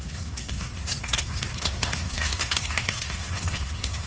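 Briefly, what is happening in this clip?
Eggs frying in hot fat on a flat-top griddle, a dense crackling sizzle.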